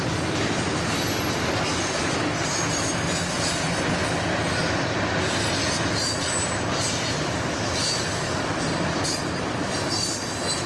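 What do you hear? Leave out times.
Freight train's covered hopper and tank cars rolling past: a steady heavy rumble of steel wheels on rail, with short high-pitched wheel squeals coming and going.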